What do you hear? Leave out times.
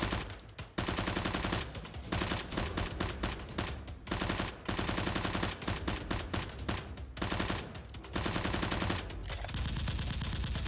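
Bursts of rapid automatic gunfire.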